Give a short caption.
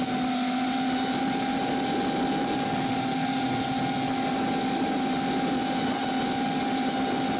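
FPV quadcopter's brushless motors and propellers, close to the onboard camera's microphone.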